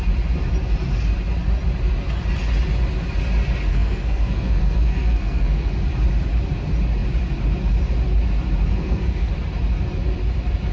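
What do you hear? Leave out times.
Low, steady rumble of a freight train rolling past a grade crossing, heard muffled from inside a car.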